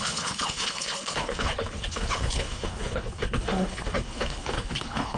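Pigs feeding at a wooden trough of boiled potatoes: quick wet chewing and smacking clicks, with a short low grunt. From about one and a half seconds in, a low rumble of movement joins in, with one sharp knock, the loudest sound.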